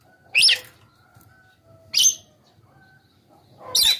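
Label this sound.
myna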